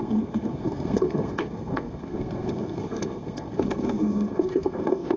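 Sailboat under way: a steady rush of wind on the microphone and water along the hull, with irregular clicks and knocks of deck gear being handled. A quick run of sharper, louder clicks comes about five seconds in.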